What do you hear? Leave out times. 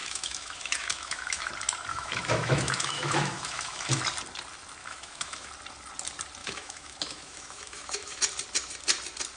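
Egg frying in hot oil in a non-stick pan.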